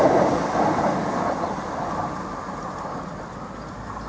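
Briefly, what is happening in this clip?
Two coupled Class 170 Turbostar diesel multiple units passing through the station.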